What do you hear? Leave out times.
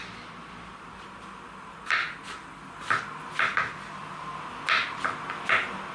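Kitchen knife slicing button mushrooms on a plastic cutting board.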